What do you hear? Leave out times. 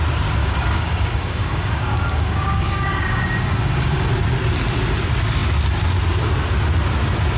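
A steady low rumble.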